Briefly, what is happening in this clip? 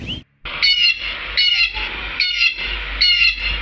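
Ducks calling.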